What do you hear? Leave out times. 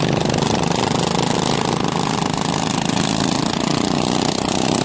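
Several racing ride-on lawn mower engines running hard at once, their pitches shifting up and down.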